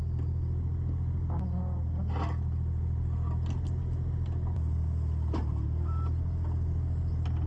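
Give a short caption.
Cat 301.5 mini excavator's diesel engine running steadily under hydraulic load.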